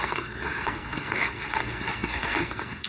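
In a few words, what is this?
packaging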